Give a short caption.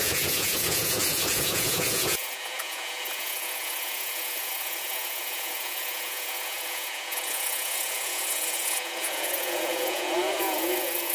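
Sandpaper rubbing over a cricket bat's willow blade.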